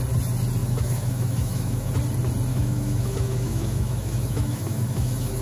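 Sliced onions frying in a stainless steel pan, sizzling softly as they are stirred with a silicone spatula, over a steady low hum.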